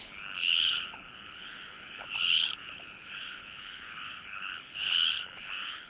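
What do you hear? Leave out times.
Mating chorus of male stripeless tree frogs.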